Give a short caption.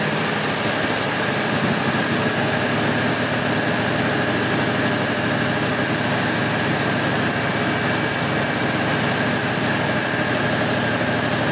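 Large Caterpillar diesel generator set running steadily, a deep engine drone with a steady high whine over it.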